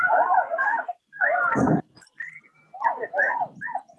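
Dog whining and yipping in three short stretches, heard through a video call's audio, most likely from a participant's microphone left on.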